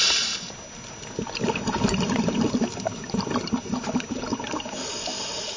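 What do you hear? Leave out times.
Scuba diver breathing through a regulator underwater.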